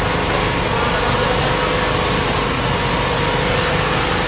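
A steady, low engine hum with street noise, unchanging throughout.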